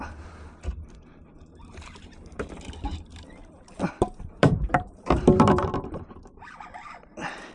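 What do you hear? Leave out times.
A hooked snook splashing and thrashing at the surface beside a kayak.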